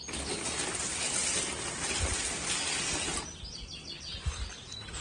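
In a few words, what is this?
pouring water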